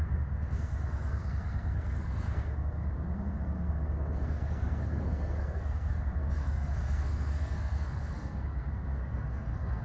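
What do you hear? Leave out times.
A Canadian Pacific GE ES44AC and a CEFX GE AC4400CW diesel locomotive passing at slow speed ahead of an autorack train, the engines running with a steady heavy rumble.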